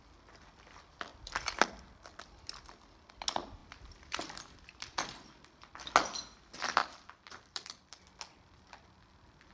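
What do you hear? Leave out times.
Footsteps crunching on debris of broken brick, glass and gravel.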